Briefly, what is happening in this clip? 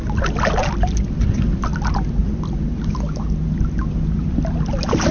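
Water splashing and sloshing in short bursts as a hooked fish is fought and brought in by a wading angler. A steady low wind rumble on the microphone runs underneath.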